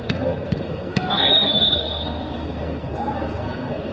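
A few sharp knocks of a ball bouncing on a concrete court, then a steady, high whistle blast a little over a second long: a referee's whistle signalling the serve. Crowd chatter echoes in the large hall throughout.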